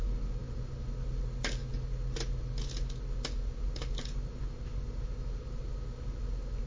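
Small sharp clicks and snips of hand tools and breadboard jumper wires being handled, about six in a loose run between one and a half and four seconds in, over a steady low hum.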